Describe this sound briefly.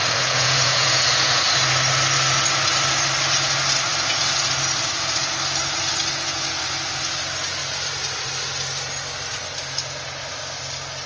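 John Deere 7530 tractor's diesel engine pulling under load, with the Kuhn Speedliner 4000 seed drill's discs and tines working the soil in a steady rushing noise.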